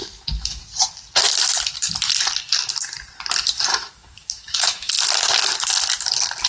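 Clear plastic bag crinkling as it is handled and opened, in two spells of crackling, with a couple of dull bumps near the start.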